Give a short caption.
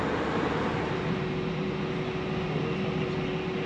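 Airbus A320 cabin noise through landing.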